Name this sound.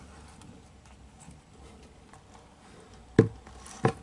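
tweezers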